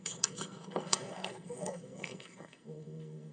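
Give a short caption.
Metal cat-food tin clinking and scraping as food is scooped out of it, in many scattered sharp clicks.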